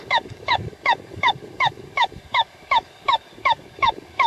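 Handheld radio locator receiver beeping steadily, about three short, slightly falling beeps a second, as it picks up the beeper on the ice-net jigger under the ice.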